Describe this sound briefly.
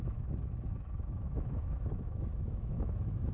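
Wind buffeting the microphone over the steady low rumble of a vehicle driving along a sandy track.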